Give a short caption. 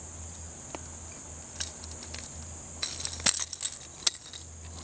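Scattered sharp clicks and clinks of needle-nose pliers against a crankbait's treble hooks being worked out of a spotted bass's mouth, over a steady high-pitched insect chorus.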